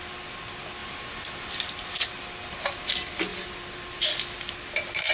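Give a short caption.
Scattered small clicks and taps of hard plastic parts being handled and fitted together by hand, over a faint steady hum.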